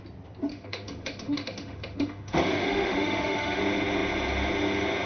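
A few sharp metal clicks and knocks, as of tools being handled. About two seconds in, a metalworking machine's motor switches on suddenly and keeps running steadily.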